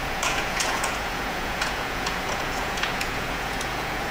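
A few faint, irregularly spaced light clicks over quiet room tone.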